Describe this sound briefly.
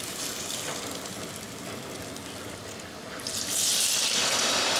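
Buns frying in oil in a cast iron skillet, a faint sizzle while they are set down one by one.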